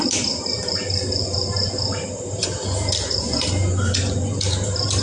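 A cricket chirping: a high, rapid pulsing trill that stops about two seconds in and starts again near the end. Under it runs a steady low hum, with a few faint clicks.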